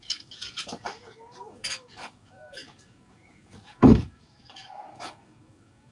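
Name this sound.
screwdriver impact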